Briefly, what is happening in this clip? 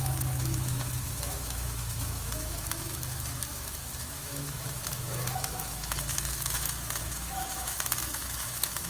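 Chicken leg quarters sizzling and crackling on an electric grill over its glowing heating elements, a steady fine crackle with little spits of fat.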